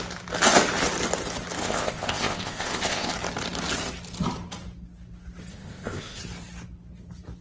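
Clear plastic packaging bag crinkling and crackling as it is worked open by hand and a silk scarf is pulled out. The crinkling stops about four seconds in, leaving only faint rustles.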